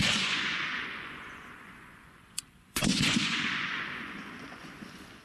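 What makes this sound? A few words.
rifle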